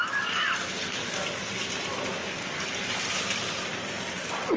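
Eggs and vegetables sizzling on a hot teppanyaki griddle: a steady frying hiss.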